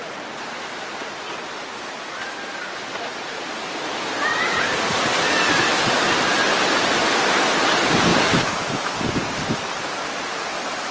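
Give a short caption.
Steady rushing hiss of outdoor background noise.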